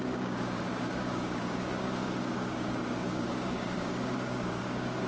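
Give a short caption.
JCB 3DX backhoe loader's diesel engine running.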